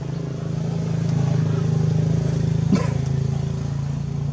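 Steady low engine hum, swelling in the middle and easing off again, with one sharp click about three seconds in.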